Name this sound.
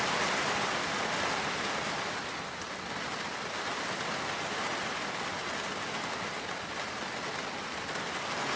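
rain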